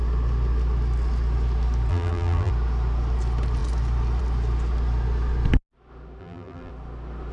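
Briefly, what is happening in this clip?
Steady low mechanical hum with a few light knocks as raw fish is handled in a stainless steel sink.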